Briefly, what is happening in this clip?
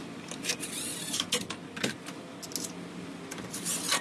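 Metallic clinks, knocks and rattles of hand tools and bolts as the aluminium CVT drive-belt cover is fitted back onto a Honda ADV350 scooter.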